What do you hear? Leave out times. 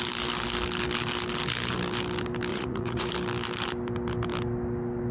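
High-voltage electric arc of a fractal wood burn, crackling and sizzling as it burns through baking-soda-soaked oak.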